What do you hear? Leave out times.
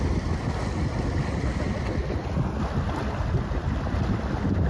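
Wind noise on the microphone and water rushing along the hull of a moving boat, a steady rumbling hiss.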